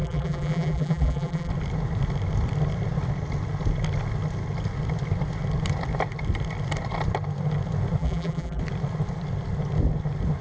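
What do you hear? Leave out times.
Wind rumbling steadily on the microphone of a bike-mounted camera as a road bicycle rides on a rain-soaked road, with the hiss of tyres on wet tarmac.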